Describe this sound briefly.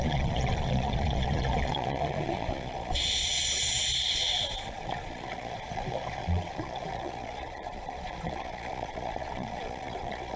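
Scuba diver breathing through a regulator underwater.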